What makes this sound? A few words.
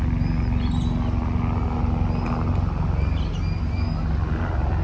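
siren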